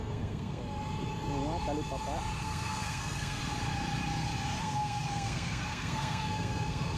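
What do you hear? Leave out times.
Motorcycle ride through traffic: steady engine and road noise with wind on the microphone.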